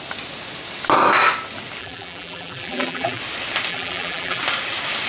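Sliced mushrooms tipped from a bowl into a hot stainless steel frying pan of curry paste, with a sharp knock and a short loud rush of sizzle about a second in. Then a spatula stirs the pan with a few light taps over a low steady sizzle.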